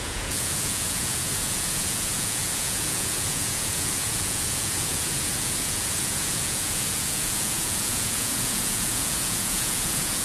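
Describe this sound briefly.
Steady rushing of a tall waterfall pouring off a cliff, growing slowly louder.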